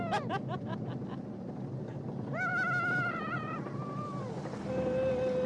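Gravity luge kart rolling down an asphalt track: a steady rumble of the wheels on the road, with wind on the microphone and a few knocks and rattles about half a second in. Over it come long, high-pitched, drawn-out vocal calls: one at the start, another about two and a half seconds in, and a lower, steadier held tone near the end.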